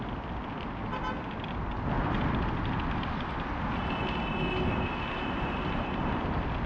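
City street ambience with steady traffic noise. A short beep comes about a second in, and a high, steady tone sounds for about two seconds around the middle.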